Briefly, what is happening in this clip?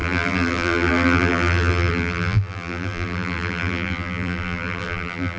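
Honda CRF250R's 250 cc four-stroke single-cylinder engine revving up and down over and over while ridden on a dirt motocross track.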